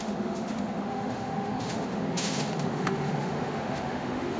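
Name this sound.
generator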